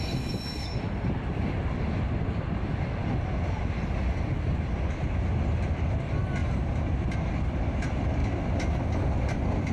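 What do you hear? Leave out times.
TU2 narrow-gauge diesel locomotive running as it pulls a train in, engine and wheels rumbling on the rails, growing a little louder as it draws near.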